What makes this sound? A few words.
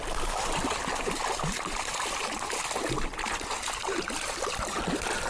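fish splashing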